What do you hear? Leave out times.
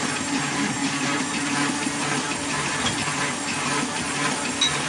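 A click.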